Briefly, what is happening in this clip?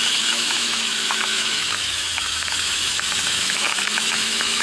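Heavy rain and water spray hissing from a flooded road.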